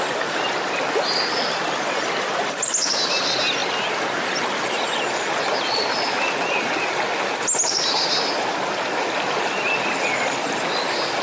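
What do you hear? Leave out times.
Steady rushing of running water, with small birds chirping throughout.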